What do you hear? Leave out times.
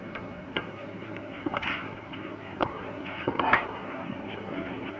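Crowd noise from a packed grandstand at a tennis match.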